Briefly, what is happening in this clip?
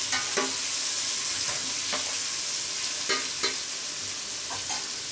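Sliced potatoes and onions frying in hot oil in an aluminium pot, sizzling loudly, with a metal slotted spoon scraping and knocking against the pot as they are stirred.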